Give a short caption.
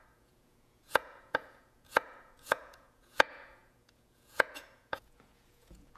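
Chef's knife thinly slicing peeled garlic cloves on a wooden cutting board.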